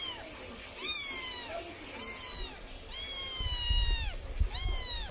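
Young kitten mewing five times in a row, high-pitched calls that rise and then fall away, the fourth one drawn out the longest. A few dull low bumps come in the second half.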